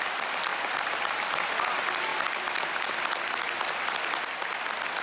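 A large stadium crowd applauding steadily, a dense clatter of many hands clapping.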